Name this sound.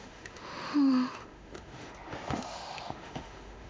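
handling noise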